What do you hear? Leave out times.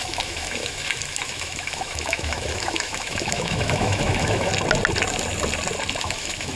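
Underwater scuba sound through a camera housing.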